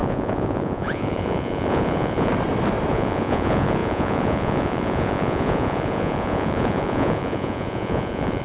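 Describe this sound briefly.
Wind rushing over the microphone of a camera riding on a HobbyKing Fox foam motor-glider.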